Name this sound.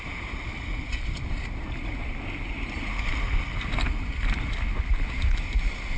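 wind noise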